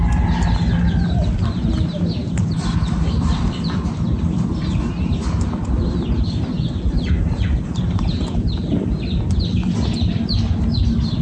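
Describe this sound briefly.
Chickens clucking, with many short high chirps, over a low steady hum. Faint scratching and rustling of a macaque's fingers working through a person's hair as it grooms him.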